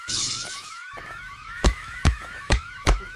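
An alarm siren wailing in quick repeated rising sweeps, about three a second. From about one and a half seconds in, six heavy thuds follow one another two or three a second, the loudest sounds here.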